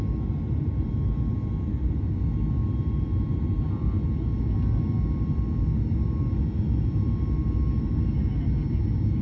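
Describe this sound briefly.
Cabin noise inside a Boeing 737-8 during takeoff and initial climb: its CFM LEAP-1B engines make a steady, loud low rumble, with a thin steady whine on top.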